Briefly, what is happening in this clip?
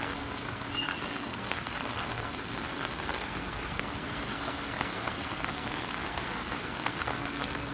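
Heavy rain falling steadily and pattering on an umbrella, with a low rumble underneath.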